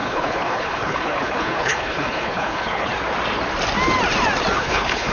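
Steady rush of a fast-flowing river, with a few faint short high calls over it from about one and a half seconds in.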